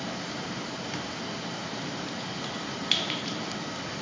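A few light clicks and taps of plastic tubing and connectors being handled at a perfusion reservoir's ports: a faint one about a second in and a quick run of three or four about three seconds in, the first the loudest. Under them runs a steady room hum.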